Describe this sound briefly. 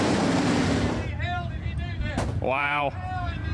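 Super late model dirt-track race cars' V8 engines running hard at speed past the finish line, a loud, dense noise with a wavering engine note.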